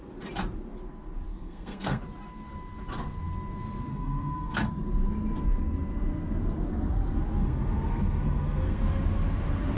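Budapest tram at a stop: several sharp clacks and a steady warning tone as the doors close. Then the electric traction motors whine, rising slowly in pitch and growing louder as the tram pulls away.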